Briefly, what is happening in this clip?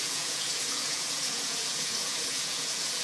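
Steady rush of running water pouring into the tub that holds newly imported koi while they are acclimatised.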